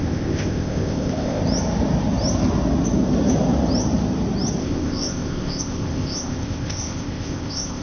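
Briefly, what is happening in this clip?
Outdoor forest ambience.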